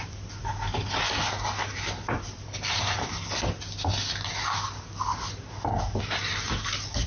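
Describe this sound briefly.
Paper pages of a hardcover book being turned by hand: faint, irregular swishes and rustles, with a few soft thumps as pages settle or the hands touch the book.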